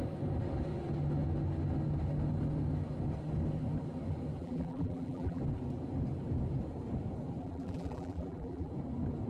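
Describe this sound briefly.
Van engine and road noise heard from inside the cab while driving.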